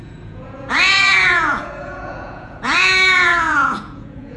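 An injured cat meowing in distress twice, long drawn-out calls of about a second each that rise and then fall in pitch, while its maggot-infested wound is being cleaned.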